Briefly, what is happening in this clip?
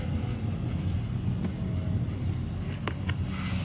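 Car cabin noise while driving slowly: a steady low engine and road rumble.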